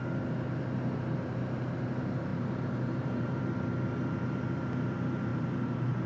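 Ultralight aeroplane's engine and propeller droning steadily in cruise, heard from inside the cockpit: a strong hum with a faint high whine that sinks slightly in pitch.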